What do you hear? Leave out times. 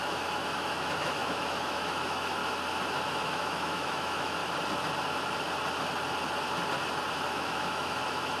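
Railroad motorcar (track speeder) running along the rails.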